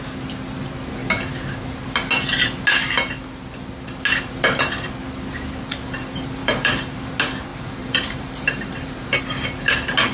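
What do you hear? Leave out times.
Metal forks clinking and scraping against a dinner plate while eating, in irregular sharp clicks, a couple of dozen of them.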